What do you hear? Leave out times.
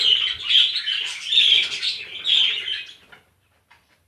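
A flock of budgerigars chattering.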